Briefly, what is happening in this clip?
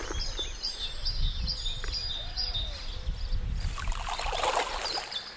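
Wind buffeting the microphone outdoors.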